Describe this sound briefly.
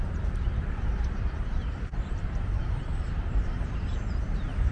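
Outdoor woodland ambience: a steady low rumble with faint, short, high bird chirps scattered through it.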